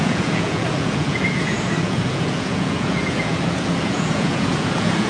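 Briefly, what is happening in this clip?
Birds chirping in short, scattered calls over steady low background noise.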